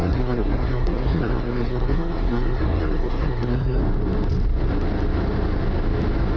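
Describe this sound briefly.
Steady road and engine noise heard inside a car's cabin at expressway speed: a heavy, even low rumble of tyres and engine.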